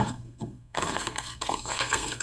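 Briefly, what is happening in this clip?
Light plastic clicks, knocks and rustling as a roll of labels is handled and fitted onto the teal plastic label-roll holder inside a Zebra GK420t printer.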